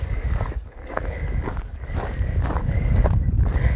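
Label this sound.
footsteps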